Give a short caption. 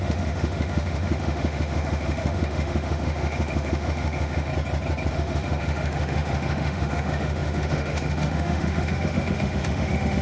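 Stage-1 Buick 455 V8 with a Holley 850 double-pumper carburettor, running at a steady fast idle, heard from inside the car.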